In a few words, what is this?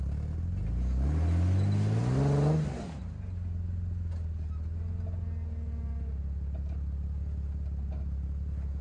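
jeep engine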